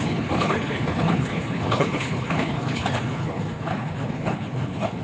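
Freight train of covered goods wagons rolling past at close range: a steady low rumble with irregular sharp clacks of the wheels over rail joints, ending with the brake van going by.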